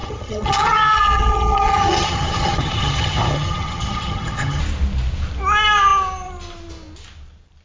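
Domestic cat meowing twice: a long call about half a second in, and a second call near the end that falls in pitch.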